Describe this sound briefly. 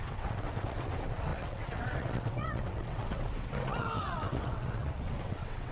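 Wooden roller coaster train running fast on its track: a loud, steady rush of wind on the microphone and track rumble.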